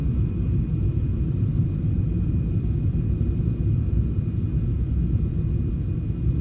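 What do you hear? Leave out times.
Jet airliner cabin noise heard at a window seat in flight: a steady, even low rumble of engines and airflow, with a faint steady high whine.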